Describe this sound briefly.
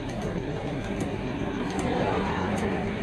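Steady low rumble of a stationary coach bus's idling diesel engine and running air conditioning, heard from inside the cabin, swelling slightly for a moment as traffic passes.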